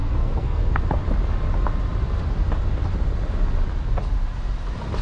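Wind buffeting the microphone: a loud, uneven low rumble, with a few faint short ticks over it.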